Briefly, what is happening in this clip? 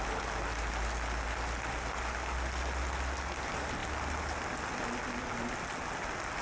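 Steady crackling hiss, like rain or static, with a low hum that comes and goes.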